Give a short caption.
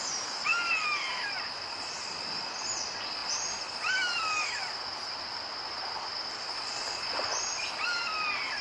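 Ambient rain soundtrack: a steady rain hiss under a continuous high insect drone.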